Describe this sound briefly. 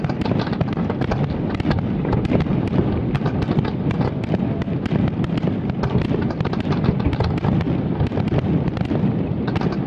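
Aerial fireworks going off without a break: many sharp bangs and crackles overlapping in a dense, steady stream.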